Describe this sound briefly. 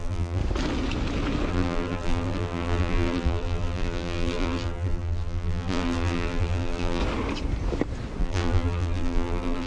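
Mountain bike descending a dirt trail. Wind rumbles on the camera microphone over the tyres rolling, with frequent short knocks and rattles as the bike hits bumps and roots.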